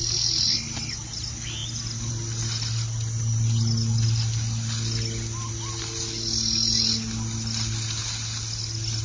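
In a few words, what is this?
cricket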